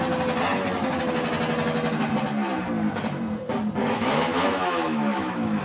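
Engines revving, the pitch holding steady at first, then rising and falling, with more than one engine sliding in pitch at once about halfway through.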